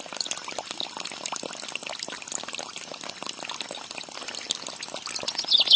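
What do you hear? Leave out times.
Thin stream of water pouring from a small electric pump's pipe into a shallow muddy pool: a steady splashing trickle.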